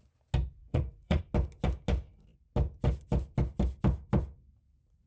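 Claw hammer tapping the nail of a small plastic cable clip into the wall to hold a black Ethernet cable: two runs of quick, sharp taps, about a dozen in all, with a short pause about two and a half seconds in.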